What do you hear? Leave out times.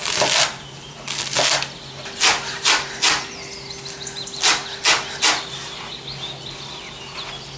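Large kitchen knife chopping fresh parsley on a wooden cutting board: single strokes of the blade onto the wood, several in quick runs of three, over a steady low hum.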